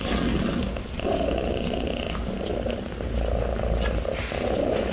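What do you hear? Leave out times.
British Shorthair cat purring steadily.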